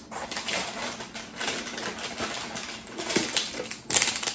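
Cardboard box flaps and plastic packaging rustling and crinkling as items are lifted out of a shipping box, with a louder crinkle about four seconds in.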